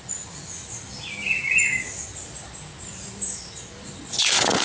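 Mostly quiet, with a faint short chirp about one and a half seconds in; then, near the end, a loud crinkling rustle of a paper owner's manual being handled and turned.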